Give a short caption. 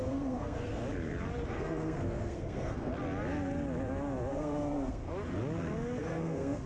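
Motocross bike engine at race pace, heard close up from the rider's helmet. The revs rise and fall again and again as the throttle opens and closes over the jumps and through the corner.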